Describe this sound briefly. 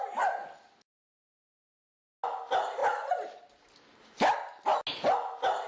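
A dog barking and yipping in short repeated bursts.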